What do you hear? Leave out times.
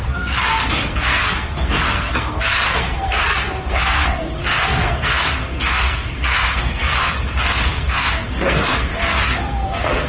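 Stiff broom sweeping a rough concrete floor.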